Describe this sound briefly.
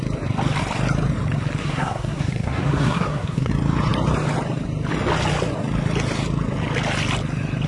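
Motorcycle engine running steadily while the bike is taken through a shallow river.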